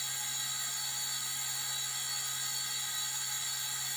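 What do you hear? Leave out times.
Nitrogen tank rushing: a steady hissing rush, strongest in the high range, with a low hum beneath it.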